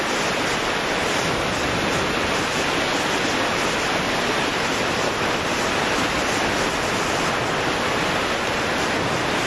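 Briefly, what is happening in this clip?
Sea surf and wind: a steady, even rush of noise with no engine or other distinct sound standing out.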